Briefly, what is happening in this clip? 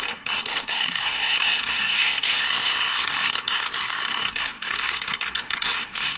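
Dense ratcheting and clicking of small mechanical devices on a wooden board, worked by strings the dancer pulls. It runs on with a brief gap early on.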